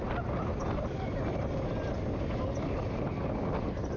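Roller coaster train running along its track, heard from on board: a steady rumble of the wheels, with wind buffeting the microphone.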